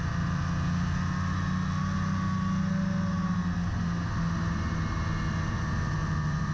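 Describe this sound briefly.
Snowmobile engine running at trail speed, its pitch dipping and rising several times as the throttle eases off and opens again.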